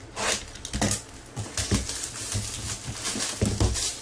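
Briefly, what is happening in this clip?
A sealed cardboard trading-card box being handled and opened by hand: rustling of the box and its wrapping.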